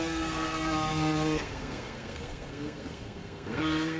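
Small two-stroke youth motocross bike engine at high revs, held steady for about a second and a half, then backing off. It revs up sharply again near the end.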